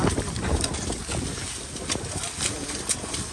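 Celery harvest at work: irregular sharp clicks and snaps of a long knife cutting and trimming celery stalks, over a steady low rumble from the harvest machine and wind on the microphone, with crew voices in the background.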